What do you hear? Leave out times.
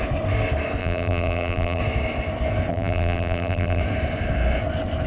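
Benchtop bandsaw running with a steady whine while its blade cuts a wooden board along a portrait outline.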